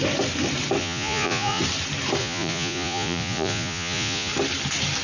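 Onion and grated coconut sizzling in hot oil in a non-stick frying pan, stirred with a silicone spatula that knocks and scrapes against the pan at uneven intervals.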